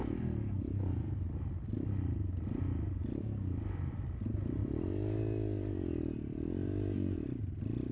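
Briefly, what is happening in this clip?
Pit bike with a 140 cc YX single-cylinder four-stroke engine being ridden up a rocky dirt trail, its engine note rising and falling over and over with the throttle. Stones and the bike clatter over the rough ground.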